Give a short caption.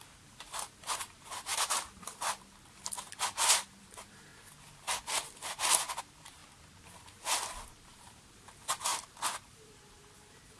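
Faces of a large 3D-printed dodecahedral twisty puzzle being turned by hand: short plastic scraping clicks, in irregular bunches with brief pauses between.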